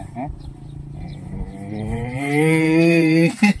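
A cow mooing: a low, drawn-out hum that swells into a loud call lasting over a second before breaking off near the end, with a second call starting just as it ends.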